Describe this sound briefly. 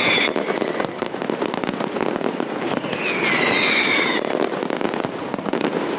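Aerial fireworks display: a dense run of rapid bangs and crackling from bursting shells.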